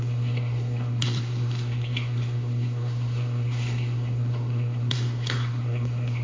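Crusty toasted sub bread crackling as it is torn apart and handled, with scattered sharp crackles and mouth sounds of chewing. A steady low hum runs underneath.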